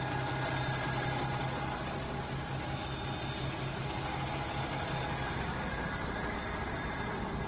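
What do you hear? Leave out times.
Freightliner Cascadia semi truck's diesel engine idling with a steady low hum.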